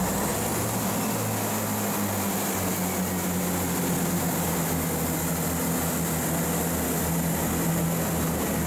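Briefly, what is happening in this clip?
Chiltern Railways diesel multiple unit pulling away from the platform under power, a steady diesel engine drone.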